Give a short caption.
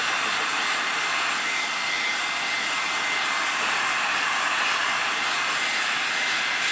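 Heat gun blowing steadily with a faint high whine, holding a freshly sprayed liquid powder coat at about 400 degrees in its gel state to cure it.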